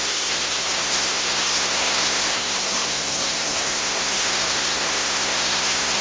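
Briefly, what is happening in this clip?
Dry ice blaster nozzle running, a loud, steady hiss of compressed air and dry ice pellets blasting the engine bay's plastic covers and hoses.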